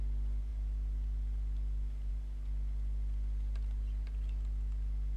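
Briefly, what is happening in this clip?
Steady electrical mains hum on the recording.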